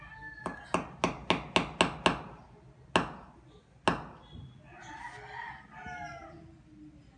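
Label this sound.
hammer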